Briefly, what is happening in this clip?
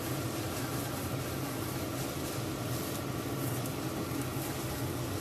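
Papaya leaves and anchovies sizzling in a non-stick frying pan while being stirred and scraped with a spatula, with small clicks of the spatula against the pan. A steady low hum runs underneath.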